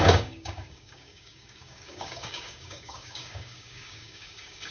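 Water running from a kitchen tap into the sink, with a loud knock just after the start and a few lighter clatters.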